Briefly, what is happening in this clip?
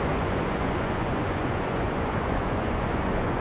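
Ocean surf: low waves breaking and washing up a flat sandy beach, heard as a steady rushing hiss with no single crash standing out.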